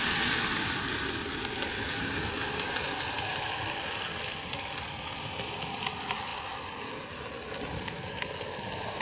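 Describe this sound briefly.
N-gauge model train (Greenmax Kintetsu 12410 series four-car set) running on track: a steady hiss with scattered sharp clicks of wheels over rail joints.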